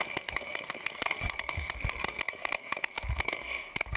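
Rapid gunfire from several shooters firing rifles and pistols together, with many sharp, overlapping shots a second and no pause.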